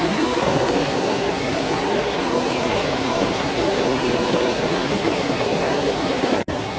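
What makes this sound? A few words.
river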